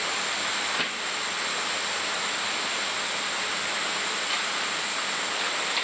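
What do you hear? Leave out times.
Steady rushing and splashing of water in a tub crowded with Kohaku koi churning the surface.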